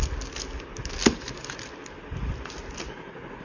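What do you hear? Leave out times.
Clear plastic sleeves crinkling and crackling as a stack of packaged small artworks is handled and shuffled.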